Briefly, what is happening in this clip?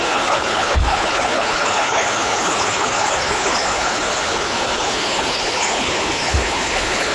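A stream running steadily.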